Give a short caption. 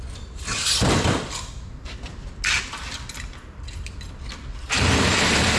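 Knocks and clatters of a copper radiator core being handled on a workbench.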